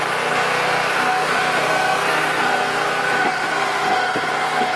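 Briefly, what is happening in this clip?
A few sharp clicks.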